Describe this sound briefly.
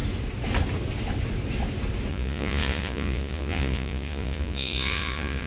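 ZCU30 diesel-electric locomotive heard from its cab as it rolls slowly through a rail yard: a steady low engine rumble with the wheels clacking and knocking over rail joints and switch points.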